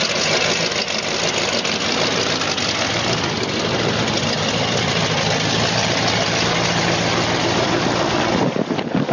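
Piston engine of a small red homebuilt racing plane running steadily at a low, even pitch. About nine seconds in the engine note drops away and a rough, irregular noise takes over.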